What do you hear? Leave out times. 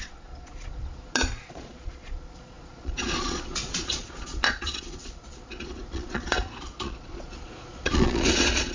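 Dry dog kibble rattling as a plastic scoop digs into it in a glass jar and pours it into a stainless steel bowl.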